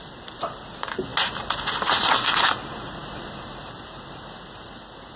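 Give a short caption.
Light handling noises as hands move crochet work, yarn and a stitch marker over a paper chart.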